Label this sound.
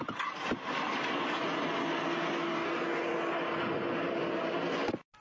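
vehicle engine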